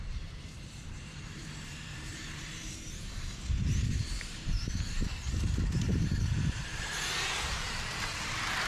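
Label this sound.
RC car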